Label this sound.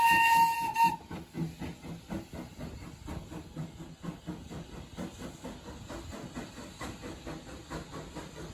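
steam train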